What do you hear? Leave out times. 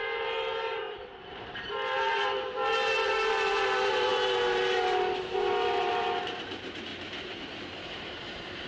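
Freight locomotive air horn sounding several blasts, the later ones loudest and dipping slightly in pitch as it passes.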